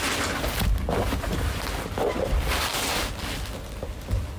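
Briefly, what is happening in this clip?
Rustling of packaging as a cloth dust bag and its wrapping are handled: several noisy swishes.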